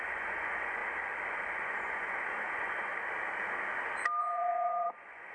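Shortwave receiver hiss from an Icom IC-718 HF transceiver tuned to an upper-sideband broadcast feed, with no programme audio. About four seconds in, a click and a steady beep of two pitches cut in for just under a second, then the hiss comes back lower.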